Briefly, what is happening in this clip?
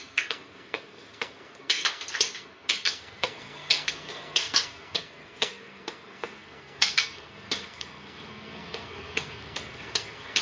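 A Jakarta-made hand axe chopping the hard shell off a mature coconut held in the hand.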